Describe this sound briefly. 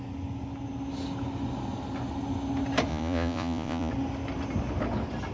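JCB excavator's diesel engine running steadily under load, while its steel bucket scrapes and knocks against earth and broken rock as it cuts and smooths the slope. The knocks are sharp and scattered.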